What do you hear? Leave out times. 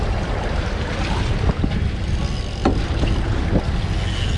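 Steady wind buffeting the microphone aboard a boat on open sea, with a low rumble beneath and a few faint clicks.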